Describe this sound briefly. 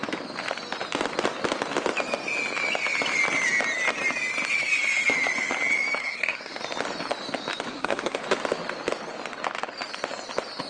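Long strings of firecrackers on the festival fishing boats going off in a continuous rapid crackle of bangs across the harbour.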